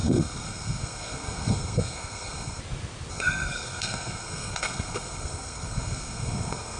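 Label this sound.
wind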